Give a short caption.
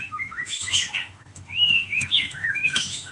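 Small birds chirping repeatedly: short, quick chirps that rise and fall in pitch, one after another.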